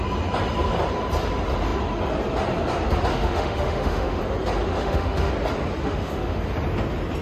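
New York City subway train on the IRT Lexington Avenue line moving through the station: a loud, steady rumble and rattle with the wheels clicking over rail joints. A steady high tone stops about half a second in.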